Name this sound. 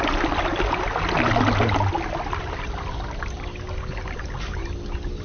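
water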